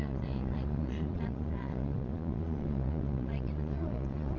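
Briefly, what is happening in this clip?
Airliner cabin noise in flight: a steady, loud low rumble.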